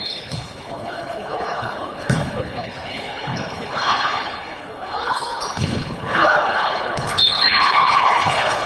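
Volleyball rally in a gym: a few sharp, echoing hits of the ball, with a short high referee's whistle at the start and another about three-quarters of the way in. Spectators' cheering and shouting swells from the middle and peaks as the point is won.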